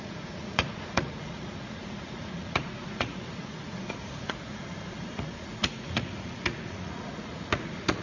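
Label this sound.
die blade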